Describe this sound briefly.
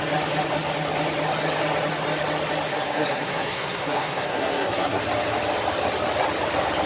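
Fellows Hydrostroke FS 400-125 CNC gear shaper running: a steady mechanical drone.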